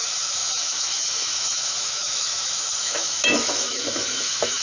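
Hot oil sizzling steadily in a pot of browned onions and whole spices as cumin seeds go in. About three and a half seconds in, a sharp clink of the metal slotted spoon against the pot, then a few lighter stirring knocks.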